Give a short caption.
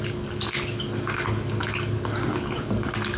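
Close-miked chewing of a mouthful of barbecue baked beans: soft wet squishing with scattered lip and mouth clicks, over a steady low hum.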